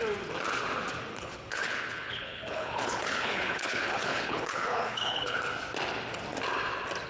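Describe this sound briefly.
Pickleball rally.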